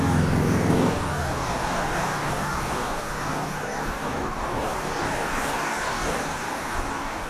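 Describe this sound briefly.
Steady rushing road noise from riding an electric mountain bike.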